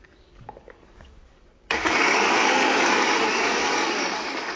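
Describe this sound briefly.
Electric mixer grinder running in a short burst, coarsely grinding boiled cabbage and cauliflower with a little water.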